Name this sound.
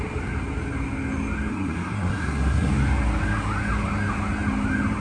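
siren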